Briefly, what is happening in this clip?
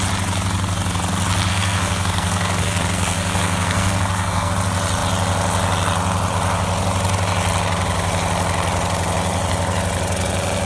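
Schweizer 300 (Hughes 269) light helicopter running at flying speed, lifting off from grass into a low hover and climbing away: a steady engine drone with the rapid beat of the rotor blades.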